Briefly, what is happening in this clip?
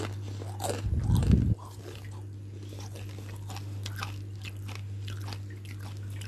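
Close-up crunchy chewing and biting of crispy battered fried food: a dense run of small crackles.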